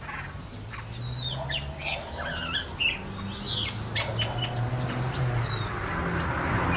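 Several small birds chirping with short, high calls scattered throughout, over a low steady hum. A soft rushing noise swells near the end.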